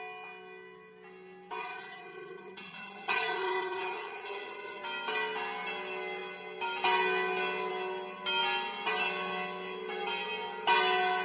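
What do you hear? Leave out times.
Four swinging church bells rung 'a distesa'.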